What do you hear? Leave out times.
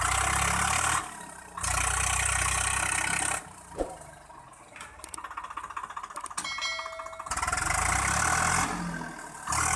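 Swaraj 744 FE tractor's diesel engine running steadily.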